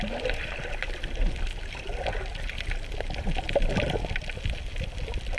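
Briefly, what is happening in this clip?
Underwater sound of bubbles and churning water around a submerged camera, with irregular crackles and gurgles from swimmers moving in the water near the surface.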